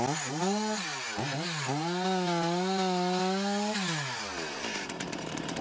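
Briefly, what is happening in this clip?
Stihl MS 440 two-stroke chainsaw running, revved to full throttle and dropped back to idle again and again.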